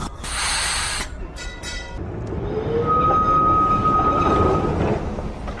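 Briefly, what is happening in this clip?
Tram running on rails.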